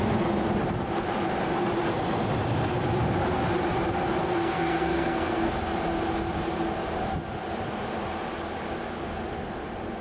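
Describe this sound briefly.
A JNR DD51 diesel locomotive running through the station at speed, hauling a Kumoya 145 and unpowered 413-series cars.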